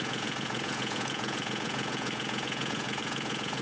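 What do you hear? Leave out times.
Engine running at a steady speed while its fuel injection pump is being adjusted by hand.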